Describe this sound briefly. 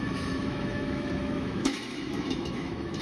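Steady din of metalworking machinery in a workshop pressing and finishing steel gas cylinder halves, with a few sharp metal knocks.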